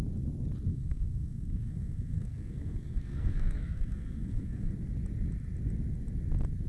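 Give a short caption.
Loud, steady low rumble of wind and movement on a moving action camera's built-in microphone, broken by frequent irregular knocks and rattles.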